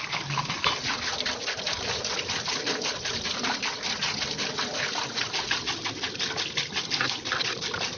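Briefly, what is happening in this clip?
A whole sturgeon roasting over hot coals on a homemade grill, with basting liquid ladled over it that drips and sizzles on the coals amid steady fine crackling.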